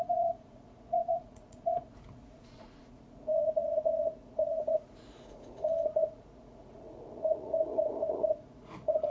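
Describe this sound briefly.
Morse code (CW) signal heard through an amateur radio receiver on the 20-meter band: a single beep keyed on and off in dots and dashes.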